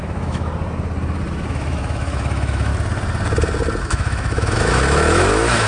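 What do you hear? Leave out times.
SYM Attila 125 scooter's air-cooled four-stroke single-cylinder engine idling steadily.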